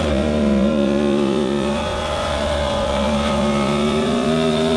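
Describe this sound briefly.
2015 Yamaha R1's crossplane inline-four engine heard on board at racing speed, pulling hard with its pitch climbing.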